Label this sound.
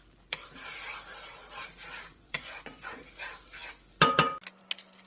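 frying pan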